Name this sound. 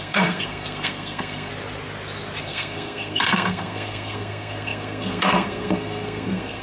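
knife and cutting board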